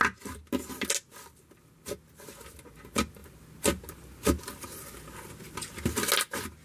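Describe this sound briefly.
Lilac butter slime being squished, folded and stretched by hand, making irregular sticky clicks and pops, some in quick clusters.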